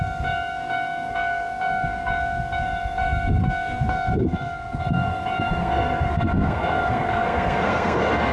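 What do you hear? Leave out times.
Japanese railway level crossing's warning bell ringing a steady, evenly repeating tone.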